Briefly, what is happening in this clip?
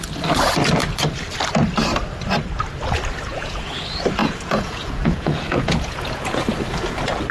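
Sea water lapping and slapping against the hull of a small fishing boat, coming in short splashy bursts over a steady low rumble, with scattered light knocks and clicks.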